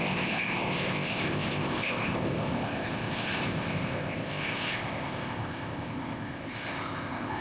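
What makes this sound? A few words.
turboprop airplane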